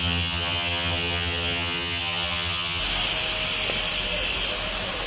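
A steady high hiss that cuts off just before the end, with a low rumble swelling briefly about one and a half seconds in.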